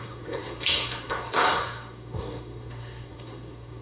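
Handling noises from paper crafting supplies being moved about on a desk: a few short brushing swishes and a sharp knock about one and a half seconds in, the loudest sound.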